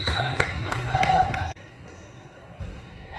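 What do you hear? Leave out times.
Basketball game in an echoing gymnasium: the ball bouncing on the hardwood floor, with players and spectators calling out.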